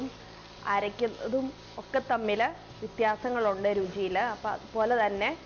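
Sliced onions, green chillies and dried red chillies sizzling as they are sautéed and stirred in a kadai, under a woman's speaking voice.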